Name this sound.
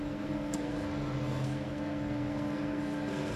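drone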